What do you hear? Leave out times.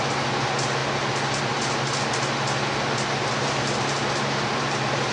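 Steady, even hiss with a constant low hum underneath and a few faint, scattered ticks.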